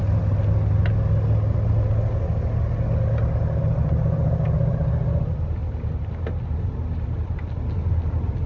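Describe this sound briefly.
Belarus MTZ tractor's diesel engine running steadily as it pulls a tall cassava trailer past and away.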